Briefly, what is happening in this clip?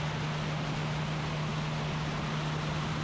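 Outboard motor driving a small boat at a steady cruising speed, holding one unchanging pitch, over the loud rushing hiss of water spray along the hull.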